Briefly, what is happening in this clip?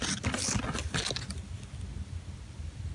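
Hands handling a plush toy's hang tag.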